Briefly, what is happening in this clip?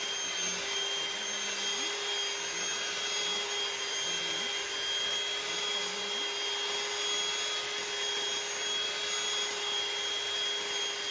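Electric hand mixer running at one steady speed, its beaters whipping thick heavy cream on toward butter, with a steady motor whine.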